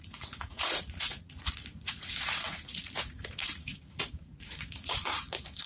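Packing wrap crinkling and rustling as it is pulled and unwrapped by hand from a tightly wrapped item, with sharp crackles at the start, about half a second in, and twice near the end.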